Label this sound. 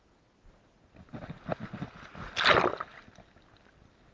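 camera handling noise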